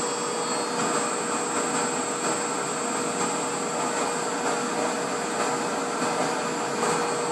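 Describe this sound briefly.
Festool dust extractor running steadily at full suction, a steady hum with a rushing air noise.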